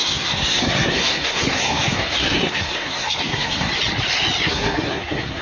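A large flock of gulls calling over one another: a continuous chatter of many short, high squealing cries.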